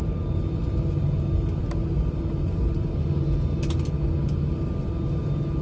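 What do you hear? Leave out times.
Cabin noise inside a jet airliner rolling out on the runway after touchdown: a steady low rumble from the engines and wheels that eases a little as the aircraft slows, with a steady hum and a fainter higher tone.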